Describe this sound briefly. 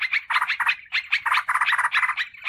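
Yellow-vented bulbul (trucukan) calls played as a lure recording.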